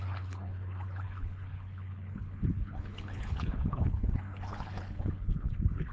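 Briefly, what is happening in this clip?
A fishing boat on the water.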